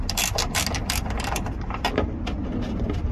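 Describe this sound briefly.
Flat-blade screwdriver prying plastic trim clips out of the panel on a car's front slam panel.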